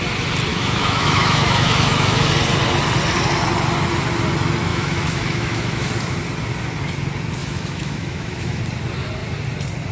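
Low engine rumble of a passing motor vehicle, swelling about a second in and slowly fading away.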